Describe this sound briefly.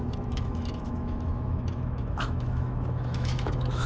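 A steady low engine hum, with small clicks and rustles as a freshly caught fish is handled.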